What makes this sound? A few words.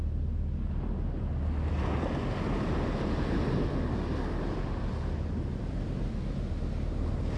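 ocean surf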